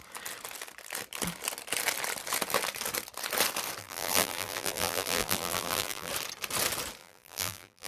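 Clear plastic packaging bag crinkling as hands pull it open and work the bags of diamond painting drills out of it. It makes a dense, continuous crackle that stops abruptly a little before the end, with a few last crinkles after.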